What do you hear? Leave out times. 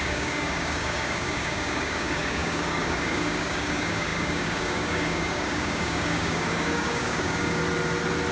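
Automatic car wash tunnel machinery running: a steady hum of motors and conveyor with a few held tones.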